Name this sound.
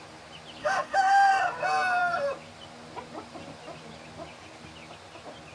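rooster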